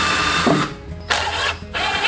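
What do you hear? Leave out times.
Cordless drill/driver running under load as it drives into a 2x4 hive leg, in two long runs.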